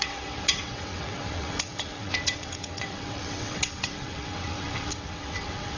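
Scattered light metallic clicks and clinks, with a quick cluster about two and a half seconds in, from a torque wrench and ratchet working the main bearing cap bolts on a cast-iron LS engine block.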